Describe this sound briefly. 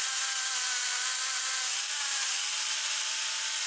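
Angle grinder with a rubber-backed sanding pad running against a steel knife blade. Its motor whine wavers slightly in pitch as the pad is pressed and eased along the blade.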